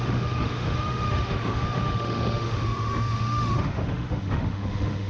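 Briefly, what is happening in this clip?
Buran snowmobile's two-stroke engine running steadily while towing a sled, heard from the sled behind it, a low drone with a steady whine on top.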